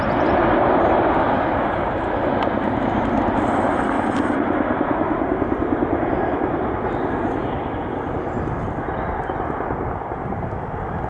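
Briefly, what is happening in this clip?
Boeing CH-47 Chinook tandem-rotor helicopters passing low overhead, their rotors beating fast and steadily.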